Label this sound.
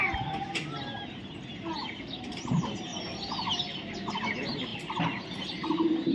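parrot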